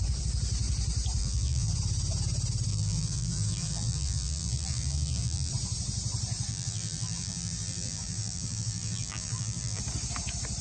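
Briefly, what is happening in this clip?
Small engine running at a steady speed, driving a water pump that drains the fishing pond.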